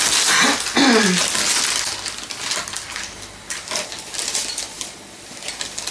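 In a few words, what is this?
plastic bag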